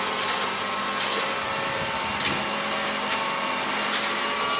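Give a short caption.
Dump truck engine revved up to work the hydraulic hoist as the tipper bed lifts and sand slides out, with a whining tone that climbs slightly and a few knocks.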